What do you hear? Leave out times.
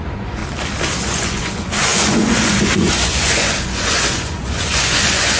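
Plastic packaging crinkling and rustling in repeated bursts as accessories are unwrapped.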